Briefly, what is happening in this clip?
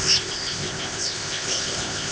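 Small songbirds calling in an aviary.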